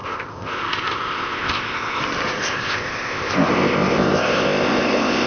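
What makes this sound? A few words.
blowtorch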